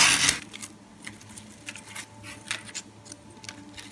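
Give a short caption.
Utility knife blade drawn again and again along a steel ruler, cutting strips from a sheet of P240 sandpaper.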